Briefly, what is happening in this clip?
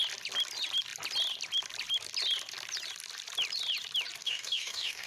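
Small songbirds chirping and twittering nonstop in quick down-slurred notes.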